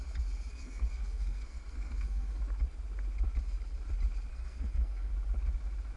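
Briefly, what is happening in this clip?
Alpine slide sled running down its trough.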